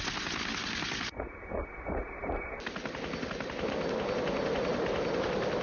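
Helicopter rotor chop: a fast, even beat of blade thumps with a steady engine drone under it. About a second in, it turns muffled for a moment, with a few slower, heavier thumps.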